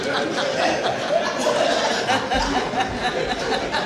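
A congregation laughing and chuckling, many voices overlapping.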